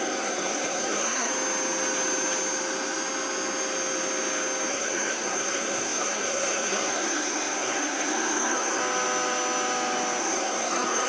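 Electric mixer grinder (mixie) running steadily with a whine, grinding coriander, chillies, peanuts, garlic and tamarind water into chutney in its steel jar. It cuts off suddenly at the end.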